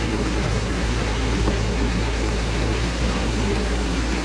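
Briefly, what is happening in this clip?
Excavator's diesel engine running steadily under a constant rushing noise, with a few light knocks.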